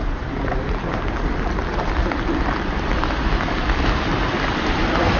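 Rain pattering and hissing on wet pavement, with the swish of car tyres on the wet road growing louder toward the end.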